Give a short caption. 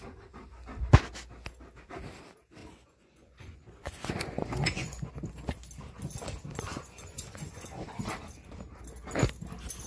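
Excited dogs, an Alaskan Malamute and a Siberian Husky, panting and moving about, with scattered sharp clicks and knocks.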